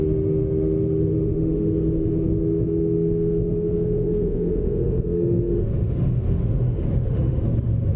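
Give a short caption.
Volkswagen GTI's turbocharged four-cylinder engine pulling hard along a straight, heard from inside the cabin over steady road and wind noise.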